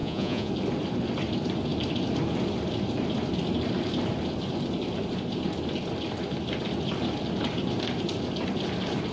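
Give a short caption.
Heavy thunderstorm rain falling steadily: an even hiss of downpour, with many individual drops ticking.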